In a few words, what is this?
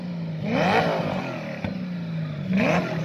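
car engine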